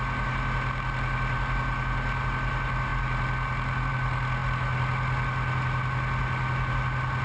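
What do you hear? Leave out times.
Open-cockpit biplane's piston engine idling steadily with the aircraft standing still, heard close up from on board: a constant low drone with a thin steady whine above it.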